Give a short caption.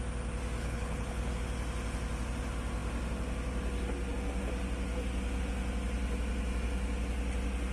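Tugboat's engine machinery running steadily: a deep, constant drone with a steady hum on top.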